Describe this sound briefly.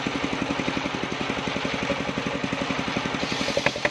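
Engine-driven homemade circular saw running with a steady drone.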